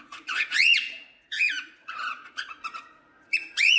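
Cockatiel singing: quick chattering clicks, then several loud whistled notes that rise and fall in arches, with softer chatter between them.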